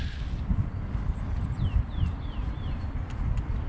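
Wind buffeting a chest-mounted action camera's microphone over the low rumble of mountain bike tyres rolling on a gravel forest road. About halfway through come four short, high, falling chirps.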